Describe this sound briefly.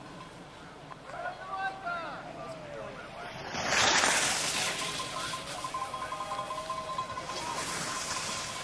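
Distant voices of spectators, with several swells of hissing, rushing noise.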